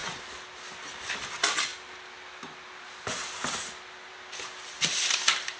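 Cardboard rubbing and scraping as a shoebox is handled and pulled out of a corrugated cardboard shipping carton, in three short bursts of rustling.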